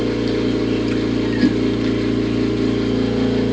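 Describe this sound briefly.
A steady low mechanical hum, like a small motor running.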